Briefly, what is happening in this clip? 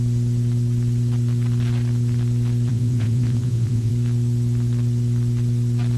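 Steady low electrical hum, several even tones stacked one above another, with a few faint scattered ticks.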